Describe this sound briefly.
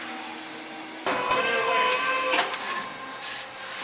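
Crown electric order picker's motor whining as a steady hum with held tones that stop and start.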